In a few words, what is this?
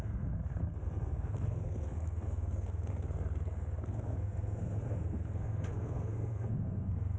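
motorcycle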